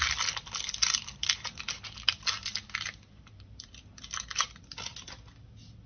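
Thin clear plastic wrapper crinkling as a small macaron-shaped eraser is unwrapped by hand. The crinkling is dense for about three seconds, then thins to a few scattered crackles.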